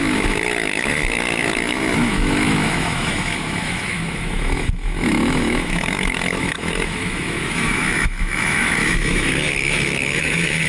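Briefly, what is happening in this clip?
MX1 motocross bike engine at race pace, revving up and falling back again and again through corners and straights, heard close from the rider's helmet camera.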